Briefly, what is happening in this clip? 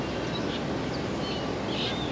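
Urban park ambience: a steady low rush of city noise under scattered short bird chirps.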